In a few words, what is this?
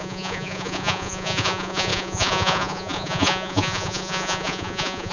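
clicks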